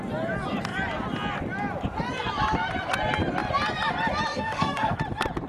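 Sideline spectators yelling and cheering during a play, many high voices overlapping at once.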